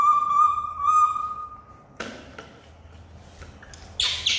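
A baby monkey's long, high, steady coo call lasting about two seconds, followed by a few short sharp clicks.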